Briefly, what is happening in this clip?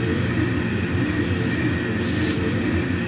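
Delta 3D printer rebuilt as a CNC flat coil winder running a fast winding pass.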